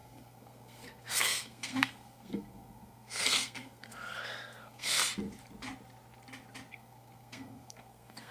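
A man sniffling while crying: about four sharp sniffs spread through, with small clicks and rustles between.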